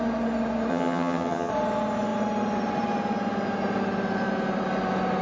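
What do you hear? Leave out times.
MD500 helicopter winding down after its turbine has been shut down.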